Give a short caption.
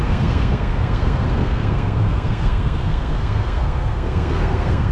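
Motorbike engine running on the move through town traffic, its pitch rising and falling with speed over a steady low rumble of road noise.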